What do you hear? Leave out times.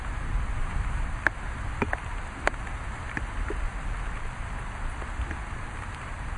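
Steady rain falling.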